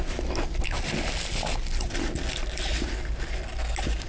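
Close-miked chewing and crunching of a ripple potato chip with French onion dip: a steady run of small crackles, with a sharper click about four seconds in.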